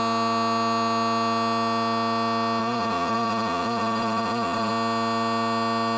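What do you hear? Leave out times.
Bagpipe bass and tenor drones sounding together on one steady, unbroken tone, tuned so that they lock into each other.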